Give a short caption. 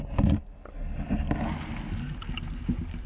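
Muffled underwater sound picked up by an action camera in its waterproof housing: a low rumble of moving water with irregular knocks and clicks as the housing is bumped and shifted.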